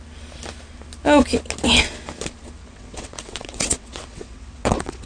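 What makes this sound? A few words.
plastic packaging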